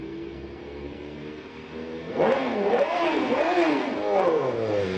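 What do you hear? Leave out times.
Motorcycles riding past through an underpass, one engine's pitch rising and falling several times as it pulls away through the gears.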